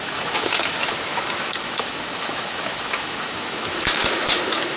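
Hard bars of salt soap being handled and set down on a marble countertop: scattered light knocks and scrapes, with a quick run of several sharp taps near the end.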